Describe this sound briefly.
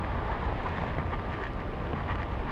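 Low wind rumble on the microphone in the woods.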